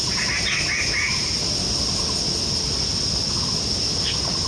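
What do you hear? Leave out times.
Steady high-pitched drone of insects.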